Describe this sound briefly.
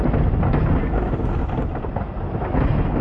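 Snowplow truck driving on an icy road.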